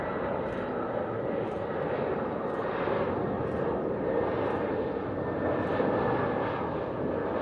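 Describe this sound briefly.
Airbus A320-214's CFM56 turbofan engines on landing approach: a steady jet rumble with a thin high whine that slowly falls in pitch.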